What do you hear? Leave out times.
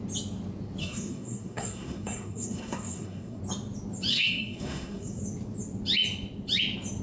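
Small caged songbirds, canaries among them, calling.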